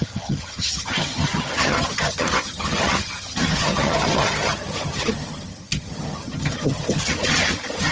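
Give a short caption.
A dog making noises as it lunges and bites at the spray from a garden hose, with the water splashing onto a car.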